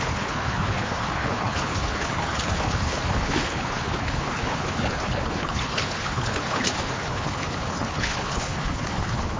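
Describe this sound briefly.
Steady rush of a flowing river, with a low rumble of wind buffeting the microphone and scattered faint ticks of small splashes.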